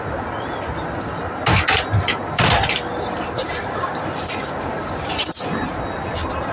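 A few sharp knocks and clicks over a quiet outdoor background, the two loudest about a second apart near the start and fainter ones later on. They come from someone moving about and handling things at a table.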